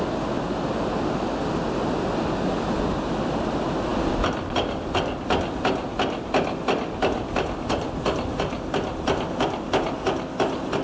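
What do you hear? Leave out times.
Water rushing steadily through the dam's spillway bays.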